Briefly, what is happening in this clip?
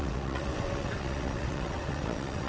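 Hitachi ZAXIS 210K hydraulic excavator running and working, a steady low machine drone with a thin whine that comes and goes.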